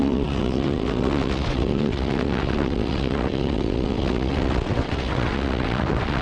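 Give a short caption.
Beta RR 450 enduro bike's four-stroke single-cylinder engine running under way.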